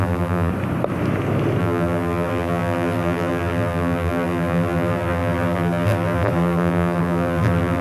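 Cessna 208 Caravan's PT6A turboprop engine and propeller droning steadily as the plane climbs away after takeoff, a low hum with a few steady tones that swells slightly near the end. Two sharp clicks cut through it, about a second in and again about six and a half seconds in.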